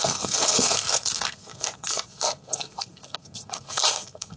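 Clear plastic packets of stamp sets crinkling as they are handled: a dense stretch of crackling in the first second and a half, then scattered short crinkles, the loudest about four seconds in.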